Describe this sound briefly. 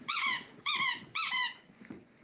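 Small dogs play-fighting.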